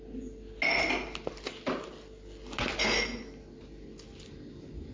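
A metal fork clinking and scraping against a ceramic dinner plate of spaghetti: two sharp clinks, about a second in and again about two seconds later, with a few lighter taps between.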